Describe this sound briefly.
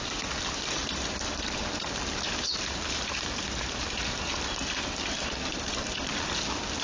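Wild boar crunching maize kernels: irregular sharp cracks and clicks over a steady background hiss.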